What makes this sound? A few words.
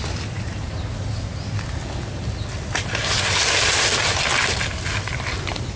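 rustling leaves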